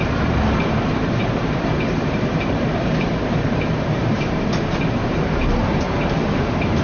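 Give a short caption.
Volvo 8900 city bus on a B8RLE chassis driving along, its diesel engine and road noise heard from inside the cabin as a steady, even din.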